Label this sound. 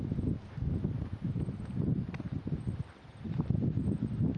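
wind noise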